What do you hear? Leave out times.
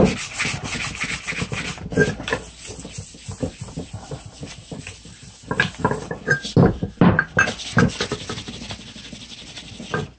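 Steel hatchet head being hand-sanded with fine 1500-grit sandpaper.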